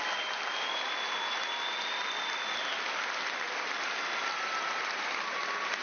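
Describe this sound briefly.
A large audience applauding steadily in a big hall, a long round of applause.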